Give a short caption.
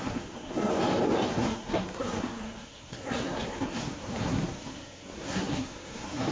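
Breathing and body movement of a person doing sit-ups.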